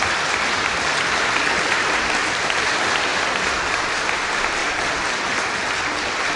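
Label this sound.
applause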